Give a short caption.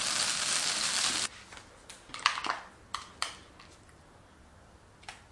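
Red tomato-paste sauce sizzling loudly in a hot frying pan.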